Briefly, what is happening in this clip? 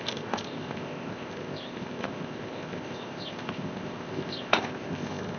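Street noise heard from a moving bike-share bicycle: a steady rush of city traffic and riding noise.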